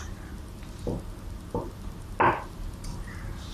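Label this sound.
kitchen utensils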